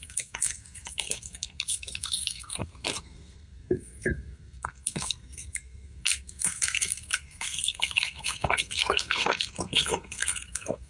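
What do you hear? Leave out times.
Small dog chewing food, a quick run of many short, crisp crunches and bites.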